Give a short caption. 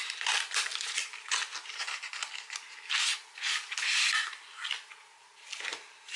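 Small cardboard box opened by hand, its flaps, tray and paper insert scraping and rustling in short, irregular strokes.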